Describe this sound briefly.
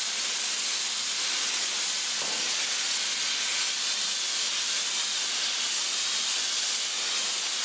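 Hand-held thermal spray gun running continuously as it sprays a metal coating onto steel pipe. It makes a loud, steady, jet-like hiss that is strongest in the high frequencies.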